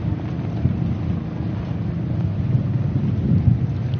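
Low, uneven rumble of wind buffeting the microphone outdoors, with a few louder gusts near the end.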